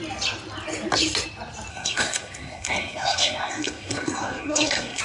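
Close-up mouth sounds of someone eating boiled pig's-head meat: wet chewing and lip-smacking, with a few sharp smacks, the loudest about two seconds in and again near the end. A voiced murmur runs through the middle.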